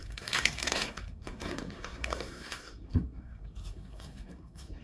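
Paper McDonald's fries bag being torn open and crumpled, crackling and crinkling for about three seconds, then going much quieter.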